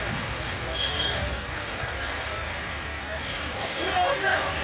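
A steady low rumble of vehicles, with indistinct voices of a crowd in the background.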